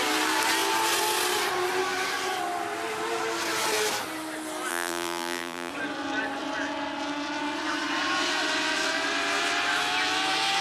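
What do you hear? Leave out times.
Engines of several small dirt-track race cars running at racing speed, their pitch rising and falling as they go through the turns and down the straights.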